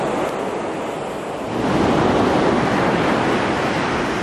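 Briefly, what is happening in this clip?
Surf breaking and washing up a sandy beach.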